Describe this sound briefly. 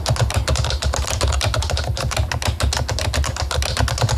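Continuous typing on an HHKB Pro Classic keyboard with Topre electrostatic capacitive switches: a dense run of muted, bassy keystrokes, broken by a few brief pauses.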